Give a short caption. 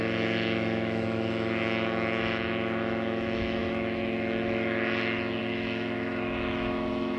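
Earthstar Laughing Gull ultralight flying overhead, its single-cylinder two-stroke Rotax 277 engine and propeller droning at a steady pitch.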